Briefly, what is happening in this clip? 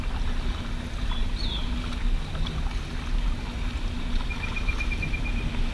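Kayak paddling on calm lake water: paddle strokes dipping and dripping over a steady low rumble.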